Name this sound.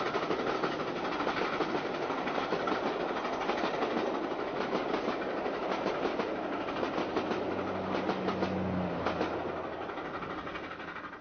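steam locomotive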